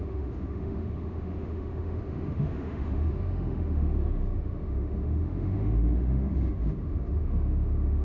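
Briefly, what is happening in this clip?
Road noise inside a moving car's cabin.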